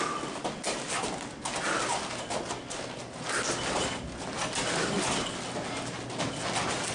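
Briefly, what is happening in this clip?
Irregular scuffs, thuds and slaps of light-contact sparring: feet shuffling and stepping on foam mats, with light hand contact between the two fighters.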